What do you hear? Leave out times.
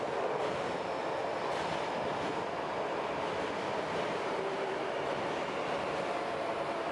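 MTR Kwun Tong Line C-Train electric metro train pulling into the platform and slowing, with a steady rumble of wheels on rails.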